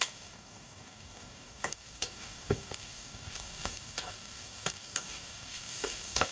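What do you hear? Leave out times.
Food frying in a pan.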